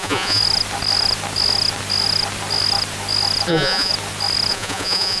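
Cricket chirping at an even pace, about two chirps a second, as night ambience over a low steady hum. About three and a half seconds in, a person's short grunt, falling in pitch, is the loudest sound.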